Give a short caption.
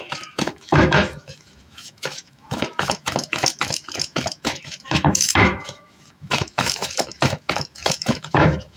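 A deck of tarot cards being shuffled by hand.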